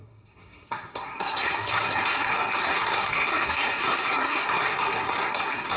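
The last held chord of the orchestra and choir dies away, then audience applause starts about half a second in and carries on steadily.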